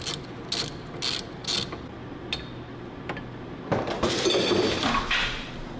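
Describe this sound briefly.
Ratchet wrench clicking in short strokes, turning the bolt of a tie rod end puller to press the tie rod end out of the steering knuckle.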